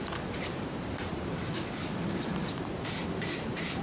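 Linseed oil being rubbed onto the wooden spokes of a Model T wheel: a series of short, scratchy rubbing strokes, strongest near the end, with a sharp click at the very start.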